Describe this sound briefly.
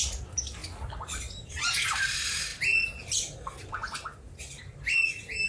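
A flock of small caged parrots chattering.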